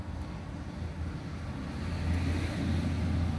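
A coin scraping the coating off a scratch-off lottery ticket: a soft, scratchy hiss that grows stronger about halfway through. A steady low hum runs underneath.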